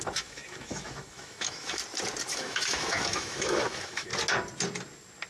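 Irregular clicks, knocks and rustling inside a pickup truck's cab as a passenger climbs in through the open door, the loudest knock about three-quarters of the way through. The sound cuts in just after the start, following a moment of dead silence.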